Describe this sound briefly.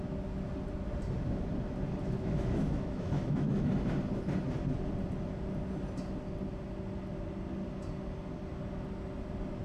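Comeng electric suburban train from inside the carriage.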